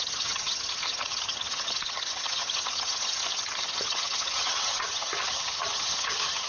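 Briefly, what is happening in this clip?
Yellowtail fillet frying in oil in a black iron skillet over a wood fire: a steady sizzling hiss.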